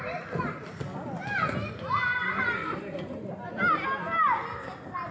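Children's high-pitched voices calling out at play, in several short bursts, the loudest about four seconds in.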